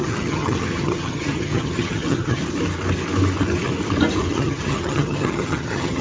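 Hand milking into a steel bucket: jets of milk squirted from a cow's teats hiss and froth into the foamy milk already in the pail, over a steady low hum.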